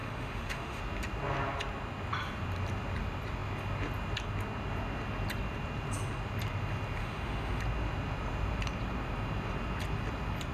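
Chopsticks clicking against a bowl of noodles as they are stirred and picked up, giving sharp, irregularly spaced ticks over a low steady room background.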